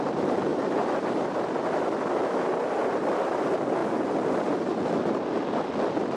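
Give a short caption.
Powerboat running at speed: a loud, steady rush of wind on a bow-mounted camera with water noise, unbroken throughout.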